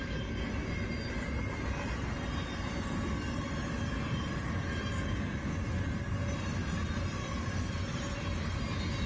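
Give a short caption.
BNSF double-stack intermodal freight train, container-laden well cars rolling past close by with a steady, loud rumble of steel wheels on rail. Faint high, steady tones from the wheels sit above the rumble.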